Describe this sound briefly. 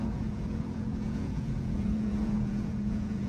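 Car engine and road noise heard from inside the cabin: a steady drone while cruising at over 100 mph on the highway.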